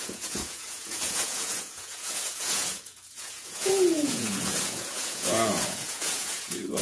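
Crinkling and rustling of a thin plastic shoe bag as sneakers are pulled out of it and handled, with a brief falling vocal sound from the man about three and a half seconds in.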